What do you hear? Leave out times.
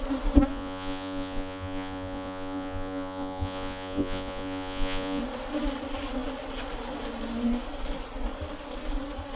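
Honey bees buzzing in a steady hum that wavers as single bees fly close past. The colony has been disturbed while its comb is cut out of a log hive.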